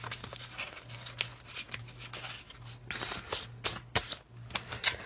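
Paper planner inserts and photos being handled and slid into a ring planner: light paper rustling with scattered small clicks and taps, over a faint steady low hum.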